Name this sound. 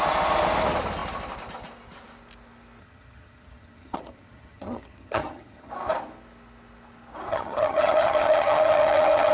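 engine starter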